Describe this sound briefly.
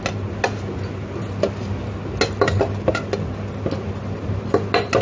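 Metal spoon scraping and tapping against a stainless-steel bowl as garlic paste is scraped out onto chicken.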